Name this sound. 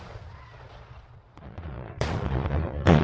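cannon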